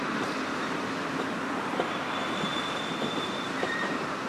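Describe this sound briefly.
Amtrak Silver Star passenger cars rolling slowly past while being backed in (shoved), with a steady rumble of wheels on rail. Short high wheel squeals come and go, and a few sharp clicks sound as wheels pass rail joints.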